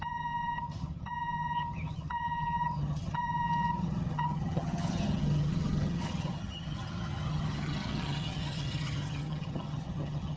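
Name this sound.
level crossing buzzer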